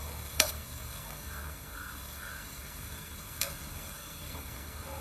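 Cooked rice being ladled into an iron kadai of vegetables frying faintly, with two sharp clicks about three seconds apart as the steel ladle knocks against the pan. A steady low hum lies underneath.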